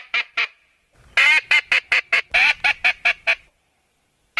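Haydel's BB-10 Big Blue bluewing teal call, a double-reeded call with Mylar reeds, blown by mouth in three runs of quick, short notes, each run opening with a longer first note; the last run starts near the end.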